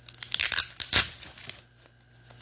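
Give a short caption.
Clear plastic wrapping and tape crinkling and tearing as a trading card in a plastic sleeve is worked out of its cardboard holder.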